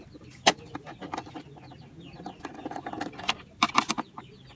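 Screwdriver tip clicking and scraping in the head of a stock fairing bolt as it is turned out, a few sharp metal clicks about a second in and again near the end.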